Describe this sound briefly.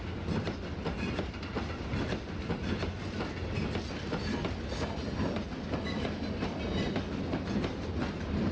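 Freight train wagons passing at speed: a steady rumble with the quick, continuous clatter of wheels over rail joints.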